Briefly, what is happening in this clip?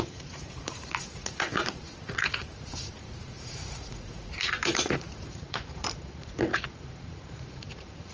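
Scattered small clicks and taps of hands handling plastic slime pots and dropping glitter and add-ins onto trays of glossy slime.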